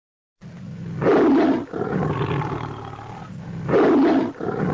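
Tiger roaring, starting just over half a second in: two loud roars, the first about a second in and the second at about four seconds, with lower rumbling between them.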